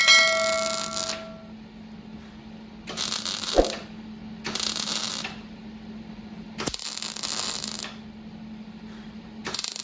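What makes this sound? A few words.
hiss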